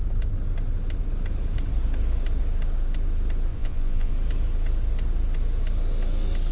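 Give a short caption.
Mercedes 190D's 2.5-litre five-cylinder OM602 turbodiesel running while the car drives, heard from inside the cabin as a steady low rumble with engine and road noise. The engine note shifts a little as the car slows and pulls away again.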